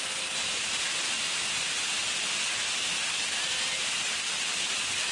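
Tall waterfall pouring down a steep rock face: a steady, even rush of falling water.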